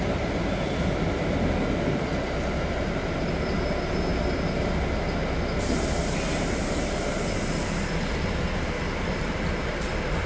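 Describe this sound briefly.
Steady ride noise inside a moving city bus.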